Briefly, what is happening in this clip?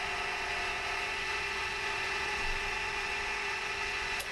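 Milling machine with a carbide end mill taking a high-speed climb-cut finishing pass along the edge of steel angle iron: a steady whine of several tones.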